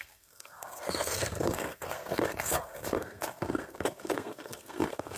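Food being chewed close to the microphone: dense, irregular crunching and crackling. There is a single sharp click just before it begins.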